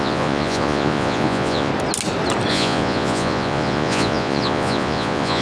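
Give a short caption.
Domestic chickens clucking with faint short high chirps over a steady outdoor hiss, broken by a few sharp clicks.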